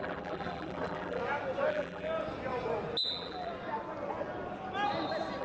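Indistinct shouting and voices from coaches and onlookers at a wrestling bout, with thuds of the wrestlers on the mat and one sharp smack about three seconds in.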